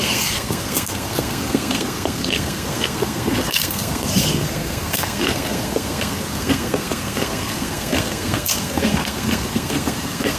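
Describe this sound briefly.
Soft, close-miked eating sounds.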